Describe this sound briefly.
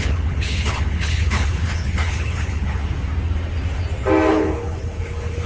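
Freight train of loaded trash containers on flatcars rolling past close by: a steady low rumble with rattling and repeated clicking of wheels over the rail joints.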